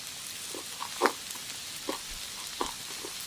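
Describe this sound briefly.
Beef intestines (gopchang) sizzling on a tabletop grill: a steady high hiss with scattered pops and clicks throughout.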